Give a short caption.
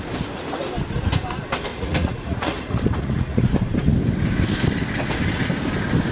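Diesel-hauled passenger train running at speed, heard from the open door of the coach behind the locomotive: steady running noise with wheels clattering over the rail joints.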